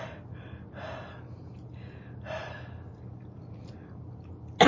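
A woman breathing hard through her mouth three times over the first three seconds, reacting to the burn of spicy food, then near the end a short loud vocal exclamation that falls in pitch.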